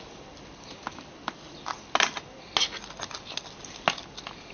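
Metal fork and spoon clicking and scraping against a disposable aluminium foil baking tray as roast chicken pieces are lifted and shifted. The clinks and crinkles are irregular, with the loudest about two seconds in and again a little later.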